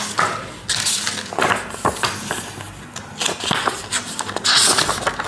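Paper rustling and crinkling, with scattered light clicks and taps, as a paper instruction manual is picked up and its pages are handled.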